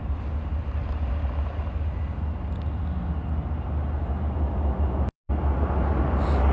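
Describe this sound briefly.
Road traffic over a steady low rumble, with two vehicles passing.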